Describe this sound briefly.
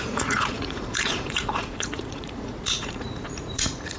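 Close-miked chewing and crunchy bites of fried Chinese takeout, including a fried wonton.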